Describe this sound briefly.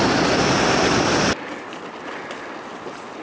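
Rushing stream water as a mountain bike rides through it, splashing over the rocks.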